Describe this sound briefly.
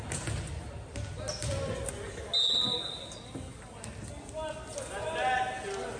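A volleyball bouncing and being struck on a hardwood gym floor in a large, echoing gym.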